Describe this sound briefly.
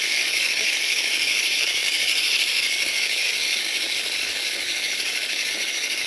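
LEGO Mindstorms NXT servo motor driving a LEGO Technic gear train, giving a steady, high gear whir.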